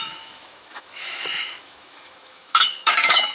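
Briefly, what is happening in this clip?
Metal clinking and rattling from an outdoor bench-press machine as its barbell is pushed up and lowered: the iron weight plates and bar knock against the steel frame, each clink ringing briefly, in irregular clusters.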